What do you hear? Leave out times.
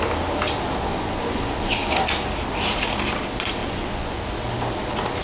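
Pages of a comic book being turned by hand: short, scattered paper rustles and light taps over a steady background hiss.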